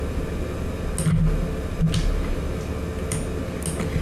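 Scattered, faint clicks of a computer mouse and keyboard being worked, about six over four seconds, some with a small thud.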